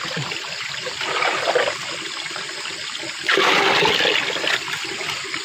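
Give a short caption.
A thin spring-water trickle running steadily into a bucket, with water poured out in two loud splashing gushes.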